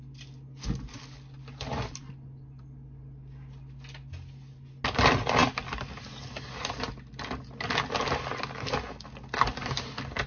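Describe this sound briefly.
Kitchen handling sounds: parchment paper and plastic food packaging rustling and crinkling in bursts, with sharp clicks and clatter from utensils and a metal air-fryer basket.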